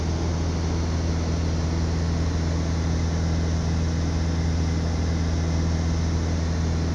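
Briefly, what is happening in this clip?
Single-engine light airplane cruising: the engine and propeller drone at a constant pitch, heard from inside the cabin, over a steady hiss of rushing air.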